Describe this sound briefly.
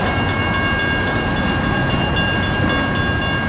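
Wisconsin and Southern freight train rolling past with a steady rumble.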